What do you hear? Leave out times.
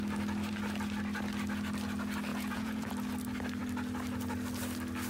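A dog panting steadily as it walks on a leash, with a steady low hum underneath.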